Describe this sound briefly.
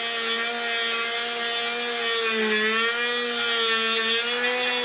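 Dremel rotary tool with a diamond cutting head running at a steady high whine while grinding lengthwise down a wooden craft stick to split it in half; the pitch sags slightly now and then as the bit bites into the wood.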